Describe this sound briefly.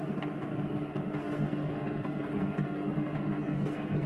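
Diesel engine of heavy earthmoving equipment running steadily at raised revs with an even, unbroken hum, heard from inside the machine's cab.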